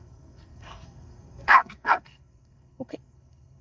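Yorkshire terrier barking twice, less than half a second apart, about two seconds in: a small dog's impatient demand for the ball to be thrown.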